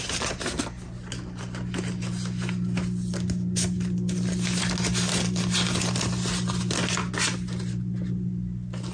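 Paper banknotes rustling and crinkling as stacks of cash are handled and leafed through, in many short irregular strokes. A steady low hum runs underneath.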